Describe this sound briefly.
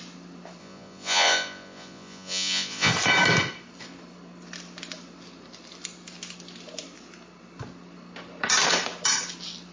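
Kitchen knife cutting a tube of pan sausage on a plastic cutting board, with light taps and clicks, among several louder clatters of a stainless skillet and utensils.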